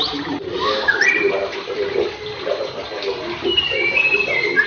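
Pet parrots chattering and whistling. A rising whistle comes about a second in, and longer level whistles come near the end over continuous chatter.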